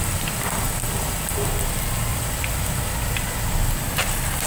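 Hot oil sizzling steadily in a frying pan as potato cutlets shallow-fry, with scattered sharp crackles and pops.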